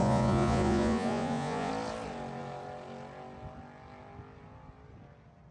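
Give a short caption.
Twin-turbo Ford F-150's engine on a drag strip, launching softly on low boost from about 3,500 rpm on a stock engine. It runs steadily, revs up and down in rising sweeps.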